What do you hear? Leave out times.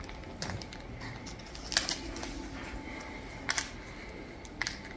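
Panini trading cards being handled and slid into the plastic pocket sleeves of a card binder: faint crinkling and rustling of the plastic, with a scattering of small sharp clicks and ticks.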